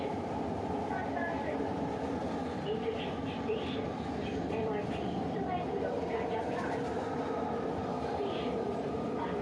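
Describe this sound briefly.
Train running, heard from on board: a loud, steady rumble.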